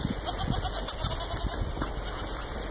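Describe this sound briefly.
A goat bleating.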